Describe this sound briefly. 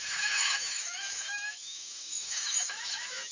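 Handheld angle grinder with a cut-off wheel cutting through the steel sheet of a Jeep YJ body's rear corner. The whine dips each time the wheel bites and recovers between passes.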